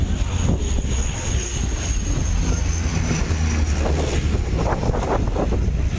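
Twin-engine turboprop airliner passing low overhead on its landing approach: a steady engine rumble with a high whine that slides slowly down in pitch as it goes by.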